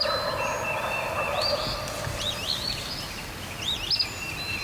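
A wild turkey gobbling, a rattling call in the first couple of seconds, with songbirds singing repeated high, arching notes throughout.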